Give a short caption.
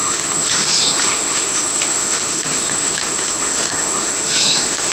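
Insects droning steadily at one high pitch, with scattered light clicks throughout and a couple of short faint chirps.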